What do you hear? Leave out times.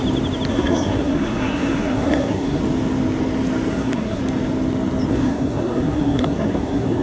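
A steady engine drone with a constant low hum under a light hiss.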